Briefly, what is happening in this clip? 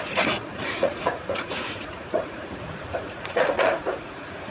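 Cardboard box and clear plastic tray of an earphone package being handled and opened.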